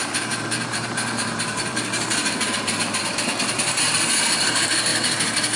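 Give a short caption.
Gas-fired live-steam garden-railway locomotive running on its track: a fast, even stream of small exhaust beats over a steady hiss and a low hum.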